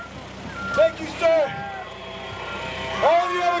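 Diesel engine of a Case backhoe loader idling steadily, with short shouted voices over it about a second in and again near the end.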